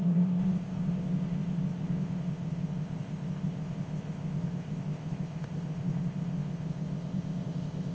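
A steady low mechanical hum that holds an even pitch and level throughout, like a motor running at idle.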